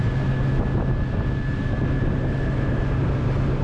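Outboard motor running steadily at cruising speed with a low hum and a thin high whine. The rush of the wake and wind on the microphone run under it.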